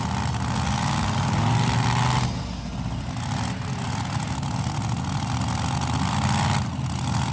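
Modified pulling tractor's big engine running at the starting line, its revs climbing twice with a rising whine and dropping back sharply each time.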